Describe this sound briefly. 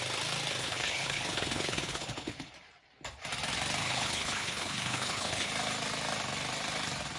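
Loud, steady, rapid mechanical rattle from a machine.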